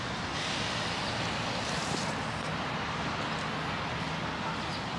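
Steady outdoor city ambience: an even wash of distant traffic noise, with a couple of faint ticks about two seconds in.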